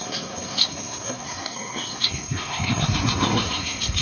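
Steady high-pitched drone of insects in the field, with scattered short bird-like chirps and a rapid run of ticks at about eight a second in the second half. Low thumps come through now and then, the loudest at the very end.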